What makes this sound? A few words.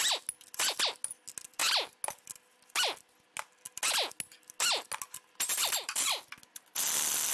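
impact wrench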